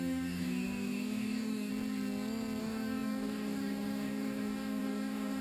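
Small multirotor drone's electric motors and propellers whining steadily, heard from the onboard camera; the pitch dips briefly about half a second in and wavers again a couple of seconds later as the motors change speed to steer.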